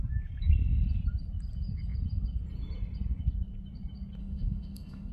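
Footsteps on an outdoor walk over a low rumble, with thin, steady high-pitched tones from wildlife starting about half a second in and breaking off and resuming.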